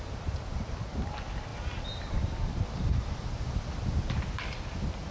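Wind buffeting the microphone with a steady low rumble, and faint short calls of distant voices now and then.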